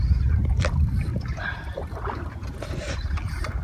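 Low steady rumble of a boat on open water, with wind on the microphone, and a single sharp click about a second in.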